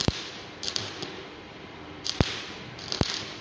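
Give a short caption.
Stick (shielded metal) arc welding arc crackling in about six short bursts, with three sharp snaps, as the arc is struck and breaks off again and again on steel flat bar.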